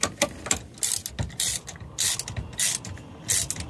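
Small hand ratchet with a Torx socket clicking in a series of short bursts while fine-thread Torx machine screws are snugged up.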